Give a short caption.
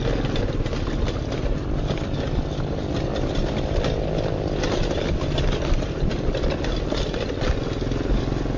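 Aveta Ranger Max Explorer motorcycle engine running while ridden, its revs rising and falling, with occasional knocks and clatter.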